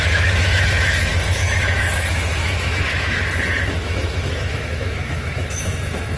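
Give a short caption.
Amtrak passenger train passing, led by a GE P42DC diesel locomotive.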